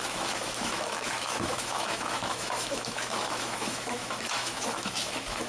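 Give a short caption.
Eleven-day-old labradoodle puppies nursing from their mother.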